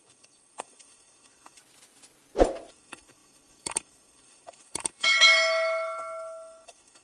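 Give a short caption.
Plastic and glass bottles handled and set down on a bamboo-slat floor: scattered clicks and knocks over a faint steady high hiss.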